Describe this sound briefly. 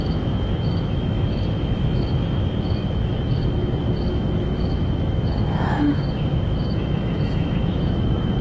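Night ambience of crickets.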